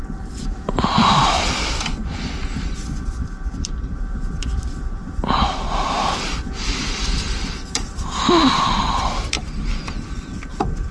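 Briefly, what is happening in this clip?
Scattered light clicks and taps of small metal parts being handled and fitted, with several heavy breaths or sighs over a steady low hum.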